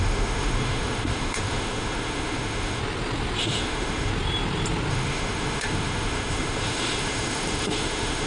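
Four sharp metal clicks, about two seconds apart, from a hand tool working on the valve parts of a Toyota cylinder head during valve fitting. A steady low background rumble runs underneath.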